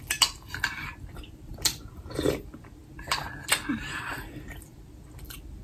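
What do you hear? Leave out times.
Close-up mouth sounds of eating hot cocoa by the spoonful from a mug: chewing, with scattered short clicks.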